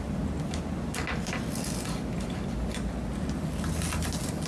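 Masking tape being peeled off the backs of wooden icy pole sticks: faint crackling of the tape, with small clicks as the sticks shift against each other on the table.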